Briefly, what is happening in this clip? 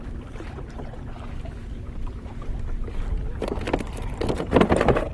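Wind on the microphone and water lapping against a fishing kayak.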